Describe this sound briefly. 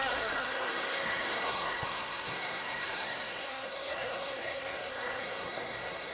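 Bitmain Antminer S19J Pro ASIC bitcoin miner's high-speed cooling fans running with a steady high-pitched whine over a rushing hiss. The sound fades slowly as the distance grows.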